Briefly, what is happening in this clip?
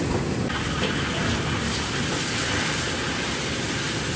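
Commercial wok range running with a steady low rumble of its gas burner and the kitchen extraction hood.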